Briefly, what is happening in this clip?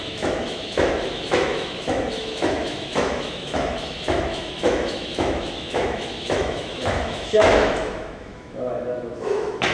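Jump rope skipping on a rubber gym floor.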